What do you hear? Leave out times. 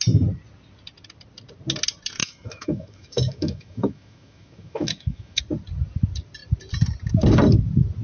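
Wire cutters snipping and clicking as headlight wires are cut down and their insulation stripped back to bare wire. Scattered sharp clicks come with pauses between them, along with a few duller handling knocks.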